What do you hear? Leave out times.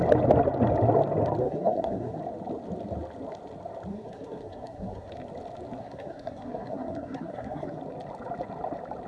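Underwater sound of a scuba diver breathing through a regulator.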